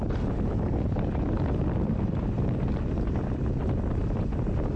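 Steady, loud wind buffeting the microphone as a downhill mountain bike runs fast down a dirt trail, with tyre rumble and small clicks and rattles from the bike over the ground.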